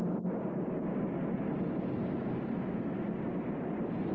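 Continuous loud rumbling noise of a truck tumbling down a rocky cliff, with dirt and stones sliding along with it.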